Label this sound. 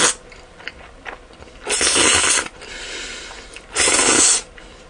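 noodle slurping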